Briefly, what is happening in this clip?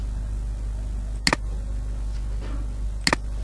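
Computer mouse button clicking, about ten single sharp clicks at uneven intervals, some in quick pairs.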